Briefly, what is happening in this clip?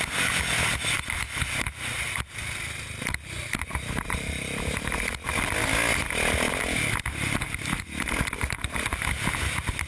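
Motocross dirt bike engine revving up and down as it is ridden hard over a rough dirt track, heard from a helmet-mounted camera with heavy wind buffeting and knocks from the bumps.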